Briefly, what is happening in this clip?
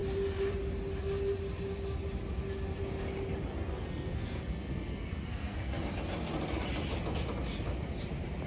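Freight cars rolling slowly past with a steady low rumble.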